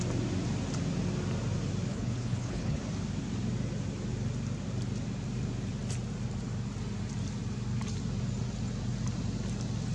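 Steady low rumble and hiss of outdoor background noise, unchanging throughout, with a few faint clicks.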